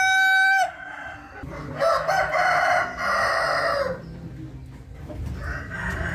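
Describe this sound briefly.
Rooster crowing.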